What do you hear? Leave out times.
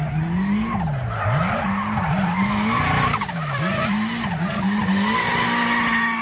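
Drift car engine revving hard, its pitch rising and falling over and over, with tyres screeching as the car slides sideways.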